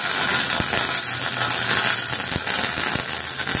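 Electric arc welding on steel plate: the arc runs steadily with a sizzling hiss and a few sharper pops.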